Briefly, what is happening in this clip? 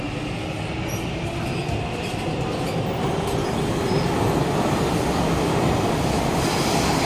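Kawasaki C151 metro train's permanent-magnet synchronous traction motors whining as the train accelerates, heard inside the carriage. The whine rises steadily in pitch.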